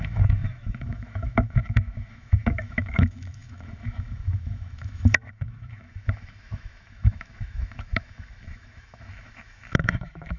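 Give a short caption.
Wind and motion rumbling on a GoPro's microphone as the skier moves down the slope, broken by a dozen or so sharp knocks and taps from the camera being handled.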